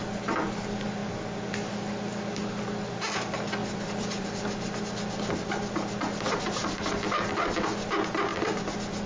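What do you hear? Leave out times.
A cotton swab scrubbing the abraded aluminium surface with neutralizer, the neutralizing step of surface preparation before bonding a strain gauge.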